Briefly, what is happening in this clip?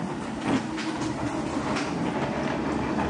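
Corrugated boxmaker running.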